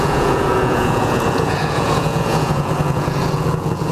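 Ski-Doo snowmobile's two-stroke engine running at a steady pitch while the sled is ridden along.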